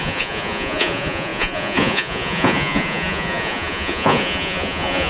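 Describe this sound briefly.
Heavy butcher's cleavers chopping beef on wooden chopping blocks: about a dozen sharp, irregular chops.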